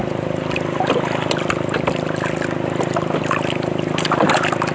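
A faint, steady motor drone, with small scattered clicks and ticks from fingers working a baited fishing hook and line close to the microphone.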